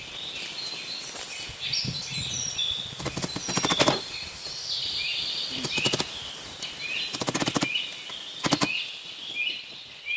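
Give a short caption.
Several birds chirping and singing throughout.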